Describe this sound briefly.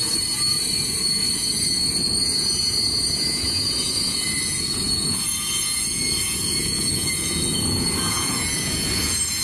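A train of passenger coaches and covered hopper wagons passing close by: steel wheels rumbling on the rails under a steady high-pitched metal squeal.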